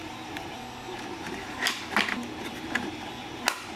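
Sharp plastic clicks and taps as a battery pack is fitted into the hood compartment of a WPL B36 1/16 RC truck and the hood is closed. There are four or five clicks in the second half, a quick double click among them, and the loudest comes near the end.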